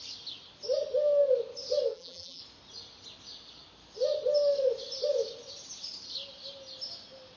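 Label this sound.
collared dove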